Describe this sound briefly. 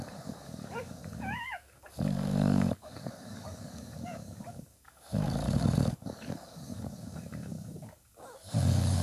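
English bulldog snoring in her sleep.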